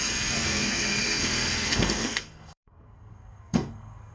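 Cordless drill running steadily with a high whine as it bores holes through the sheet-metal patch panel, stopping about two seconds in. Near the end, a single sharp click as a cleco fastener is set with cleco pliers.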